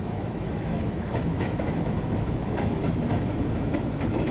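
Passenger train pulling into the station behind a WDM-3A diesel-electric locomotive: the locomotive's engine passes, then the coaches roll by with wheels clicking over rail joints, the sound growing a little louder.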